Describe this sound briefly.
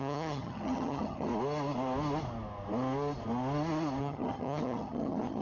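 2005 Yamaha YZ125's two-stroke single-cylinder engine revving hard under race riding, its pitch climbing and dropping again many times as the throttle is worked.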